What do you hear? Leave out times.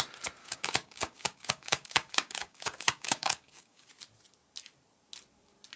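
A deck of tarot cards shuffled by hand.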